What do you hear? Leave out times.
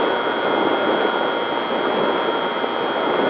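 RC model plane's motor and propeller heard from an onboard camera in flight: a steady high whine over a constant rush of air noise.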